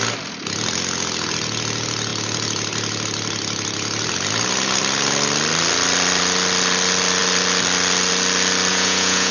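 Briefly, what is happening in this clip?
Kolm 150cc inline three-cylinder engine of a large-scale RC P-51 Mustang running on the ground and turning a four-blade propeller.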